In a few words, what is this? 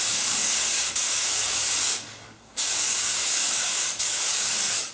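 spray gun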